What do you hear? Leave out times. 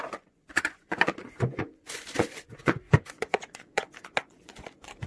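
Food packages and clear plastic organizer bins being handled while a kitchen drawer and fridge are restocked. There are many sharp clicks and knocks as items are set in place, and packaging crinkles and tears.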